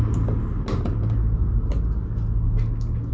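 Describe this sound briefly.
A screwdriver doing up the air filter cover screws on a Honda CBF125: scattered light clicks and taps of metal on plastic, over a steady low hum.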